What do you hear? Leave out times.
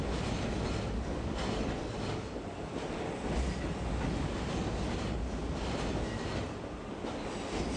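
Long Island Rail Road passenger cars rolling past close by at platform level: a steady rumble of steel wheels on rail.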